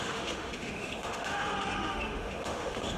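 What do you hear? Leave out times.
Men's doubles badminton rally: rackets crack against the shuttlecock at irregular intervals, and court shoes squeak in short chirps on the floor as the players lunge and shuffle.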